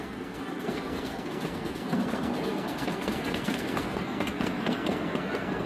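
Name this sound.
steam locomotive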